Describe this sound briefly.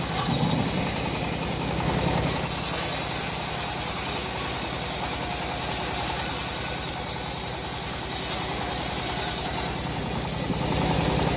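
Engine-driven homemade bandsaw mill running steadily, the engine's hum under the hiss of the band blade cutting teak. The cutting hiss fades and returns a few times as slabs are fed through.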